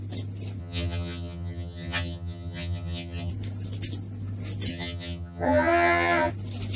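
Small hard-plastic toy eggs and their plastic wrappers being handled, a steady run of light clicks, taps and crinkles. About five and a half seconds in, a young child makes one wordless vocal sound that rises and then falls in pitch.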